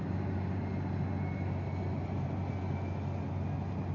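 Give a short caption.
New Holland TC56 combine harvester running as it cuts rice.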